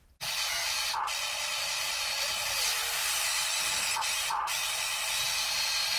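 1:14-scale RC excavator's electric motors running, a steady high whine that starts suddenly about half a second in as the bucket digs into the dirt pit, with two brief changes in tone as the arm shifts.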